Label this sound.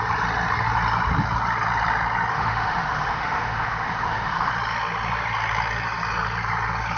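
tractor engine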